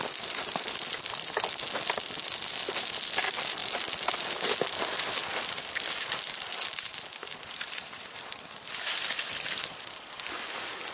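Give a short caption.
Small twig kindling fire crackling and hissing, with many fine snaps.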